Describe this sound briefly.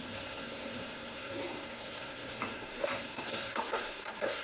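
Onion-tomato masala, with ground spice just added, sizzling in oil in an aluminium pressure cooker as it is stirred.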